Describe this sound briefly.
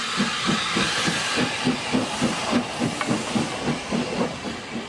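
Austerity 0-6-0ST saddle tank steam locomotive pulling away.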